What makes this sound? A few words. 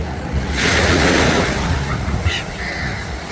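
waves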